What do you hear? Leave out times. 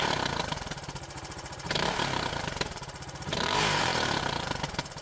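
Suzuki DR 350 single-cylinder four-stroke engine being revved on the stand.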